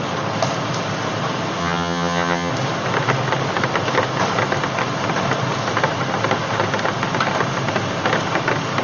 Ave, Ridgewood, NY, USA - Gentle rain, Ridgewood
New York, USA